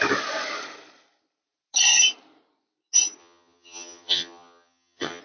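Browned minced meat sizzling in a hot pan as vegetable broth is poured in to deglaze it, the hiss dying away within about a second and a half. Then four short clinks, a utensil against cookware.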